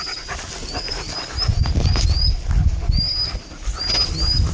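A dog close by, panting briefly at the start, then rustling and snuffling with low rumbling and knocks from about one and a half seconds in. Short high chirps repeat every fraction of a second throughout, like a small bird calling.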